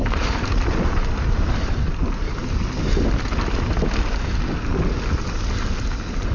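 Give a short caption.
Wind rushing over the microphone and mountain-bike tyres rolling over a dirt trail at speed: a loud, steady rumbling roar.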